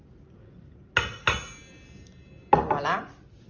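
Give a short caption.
A stainless steel mixing bowl and a glass bowl being handled and set down.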